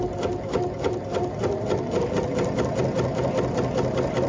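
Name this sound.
sewing machine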